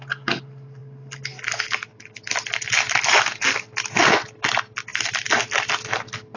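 Shiny foil wrapper of a trading-card pack being torn open and crinkled by hand: a dense run of crackling from about a second in, loudest about four seconds in. It follows a few light clicks of cards being handled.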